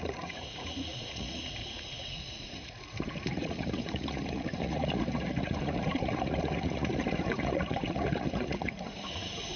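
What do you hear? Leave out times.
Scuba diver breathing underwater.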